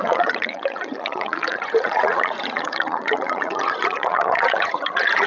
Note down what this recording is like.
Waterfall LONAUER (Underwater Sound Recording), I love underwater acoustics, which have many advantages compared to air acoustics. Original underwater recordings need not so much additional post processing later in the studio work because of its acoustics. TASCAM DR100-MKIII